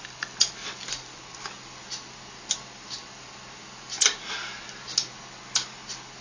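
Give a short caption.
About a dozen light, irregular clicks of a computer mouse being used to operate CAD software, over a faint steady low hum.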